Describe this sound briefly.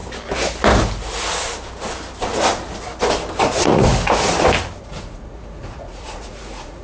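Large cardboard shipping box being handled: cardboard rubbing and scraping with several knocks and thumps.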